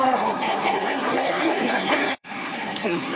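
A voice chanting a Sanskrit verse to Hanuman in long held, wavering notes. About two seconds in, it cuts off abruptly and gives way to outdoor crowd chatter and street noise.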